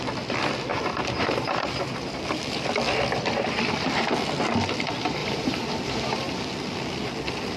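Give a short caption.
Irregular soft clicks, crackles and rustling as June beetles are grabbed by hand off a cluster on a stick among dry grass.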